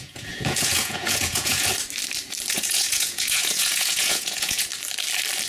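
Foil wrapper of a Topps Match Attax trading-card pack crinkling and tearing as it is opened by hand, a continuous dense crackle starting just under a second in.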